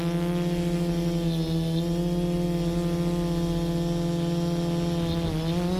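Multirotor drone's electric motors and propellers buzzing, heard from the camera on board. The buzz is loud and steady, then briefly dips and steps up in pitch near the end as the motors change speed.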